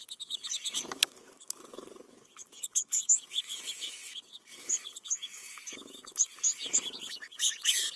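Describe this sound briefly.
A flock of small songbirds, house finches and sparrows, chirping and twittering continually as they feed close by, with many quick, scattered ticks mixed in.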